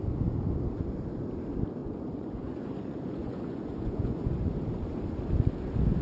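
Wind buffeting a GoPro's microphone in a low, gusty rumble, over the wash of breaking surf.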